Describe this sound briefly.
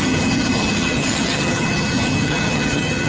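Union Pacific intermodal freight train's double-stack container cars rolling past at a grade crossing: a steady, continuous rumble of wheels on rail, with faint steady high-pitched tones over it.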